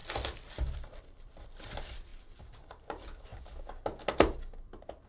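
Plastic wrap being torn and crinkled off a sealed box of trading cards, with irregular crackles and sharp clicks.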